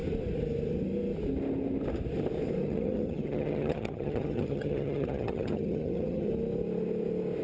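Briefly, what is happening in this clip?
Ford Ranger race truck's engine revving hard and easing off over and over, its pitch rising and falling as it is driven around a dirt course with jumps. Occasional knocks and clatter come from the truck over the bumps.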